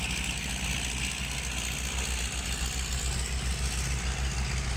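Diesel dump truck engine running steadily at a low, even speed.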